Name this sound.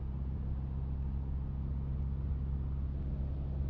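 aircraft engine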